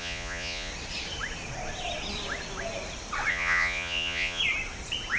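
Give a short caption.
Recorded birdsong ambience: many birds chirping, with short rising and falling notes overlapping over a steady hiss.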